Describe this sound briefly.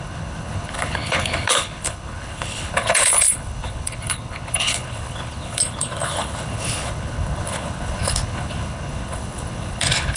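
One shot from a Remington 700 40X bolt-action rifle in .25-06.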